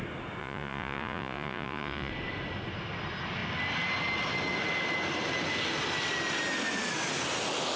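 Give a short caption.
McDonnell Douglas MD-11 tri-jet on final approach passing low overhead.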